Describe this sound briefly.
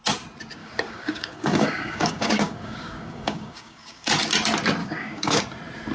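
Plastic clicks, snaps and rattles as a small plastic housing, the battery holder of a cordless circular saw's laser guide, is pried and unscrewed apart with a small screwdriver.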